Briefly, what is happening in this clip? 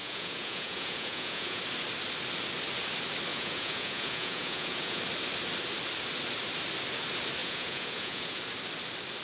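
Rushing whitewater of a small river pouring over icy ledges and rapids.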